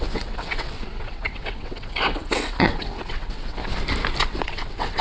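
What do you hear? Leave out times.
Close-up eating sounds of a person chewing braised chicken head: wet bites, crunches and sucking at the meat and comb.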